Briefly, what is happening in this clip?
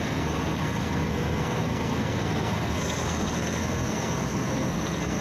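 MAN Lion's City G articulated bus heard from inside while under way: steady engine and road noise from its MAN E2876 CNG engine.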